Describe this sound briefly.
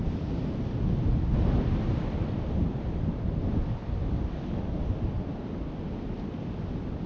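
Sea waves breaking and washing against shore rocks, with wind buffeting the microphone.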